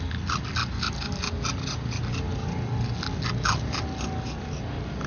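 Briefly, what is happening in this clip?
A raccoon crunching dry ring cereal: quick, irregular runs of sharp, crisp crunches over a low steady rumble.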